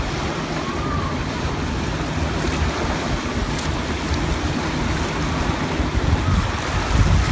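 Wind rumbling on the phone's microphone over the steady wash of river water.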